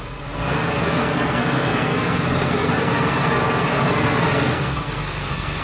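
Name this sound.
diesel engine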